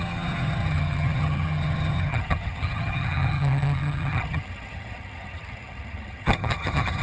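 Model airplane's electric motor and propeller buzzing steadily with its power cut about two seconds in, then a short burst of throttle that cuts again a little before four and a half seconds in. After that comes a rushing, scraping noise as the plane touches down and slides on grass, with a few sharp knocks near the end.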